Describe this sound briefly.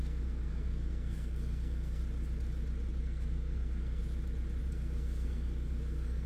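Diesel engine of a tracked excavator idling steadily, a low, even hum.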